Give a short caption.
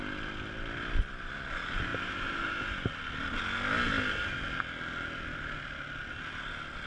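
Yamaha dirt bike's engine running and revving as it is ridden over a rocky trail, with scattered knocks from the bike and rocks.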